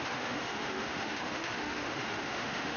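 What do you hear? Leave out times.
Heavy rain pouring steadily: a dense, even hiss with frequent sharp drop hits splashing close by.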